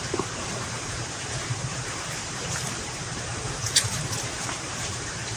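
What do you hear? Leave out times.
Steady hiss of rain.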